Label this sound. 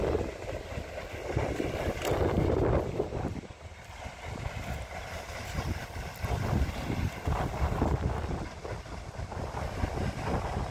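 paddle steamer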